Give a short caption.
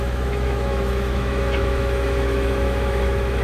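Engine of the hydraulic tree spade machine running at a steady, even speed, with a low, unchanging hum.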